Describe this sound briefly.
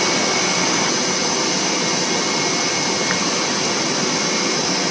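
A DB class 425 electric multiple unit standing at the platform with its ventilation fans and power converters running: a steady whirring hiss with a constant high whine and lower hum.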